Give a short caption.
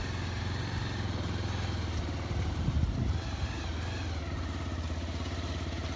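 Motorcycle engine running steadily at low speed while being ridden over a muddy, rutted dirt road.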